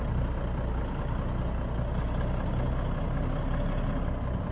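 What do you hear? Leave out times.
Six-cylinder turbo diesel engine of a 1982 Western Star 4964-2 dump truck running steadily at idle.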